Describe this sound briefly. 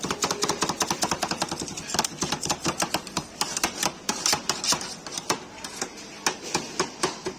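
Two metal spatulas chopping ice cream on the frozen steel plate of a rolled-ice-cream counter.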